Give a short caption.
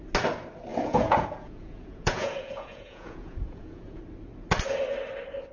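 A series of sharp crashes, about seven in all at uneven intervals, each trailing off in a short clatter like breaking glass.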